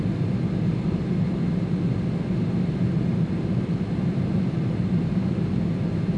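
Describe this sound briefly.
Steady cabin hum inside a parked Airbus A321-200 before pushback, the ventilation and onboard power running, with a thin steady whine through it.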